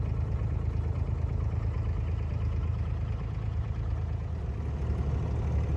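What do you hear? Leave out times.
Abra water taxi's inboard diesel engine running steadily with a low hum.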